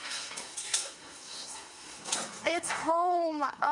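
Dining-room clatter of dishes and cutlery clinking, with people talking at the tables; about three seconds in, a woman's voice comes in clearly over it.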